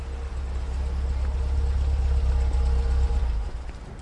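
SUV engine running with a steady deep hum as the car drives slowly up and pulls in, growing louder as it approaches and dropping away near the end as it stops.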